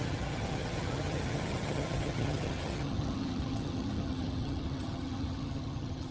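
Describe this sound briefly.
Light propeller aircraft's piston engine and propeller droning steadily in flight.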